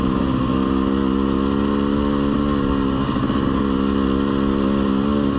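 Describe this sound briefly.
A dirt bike engine being ridden along a trail, revving up and easing off again and again. Its pitch climbs and falls with the throttle.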